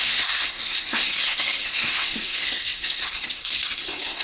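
Cooking oil heating in a kadhai: a faint, steady hiss with a few light ticks.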